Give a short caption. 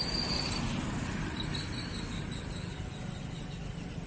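A motor vehicle passing close by.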